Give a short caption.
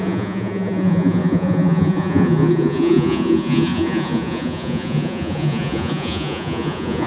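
Racing powerboats' engines droning as they run past at speed.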